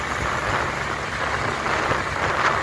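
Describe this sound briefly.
Steady hiss of tyres on asphalt and wind while riding along the road, with a faint low hum underneath.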